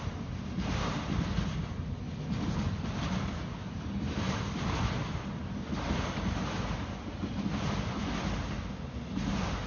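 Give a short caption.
Freight train of autorack cars rolling past at steady speed.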